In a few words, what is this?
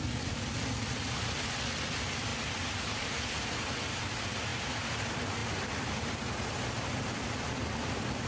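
frying oil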